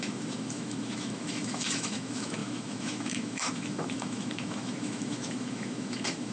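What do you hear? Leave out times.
King crab leg shell cracking and snapping as it is broken apart by hand.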